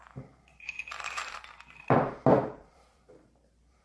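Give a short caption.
Kitchenware knocking and clinking on a counter.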